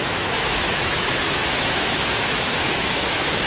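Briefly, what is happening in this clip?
Waterfall pouring into an underground pool in a cave, a steady even rush of falling water.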